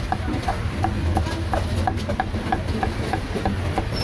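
Meat cleaver chopping roast pork belly on a thick wooden chopping block: a steady run of sharp knocks, about three a second, over a constant low rumble.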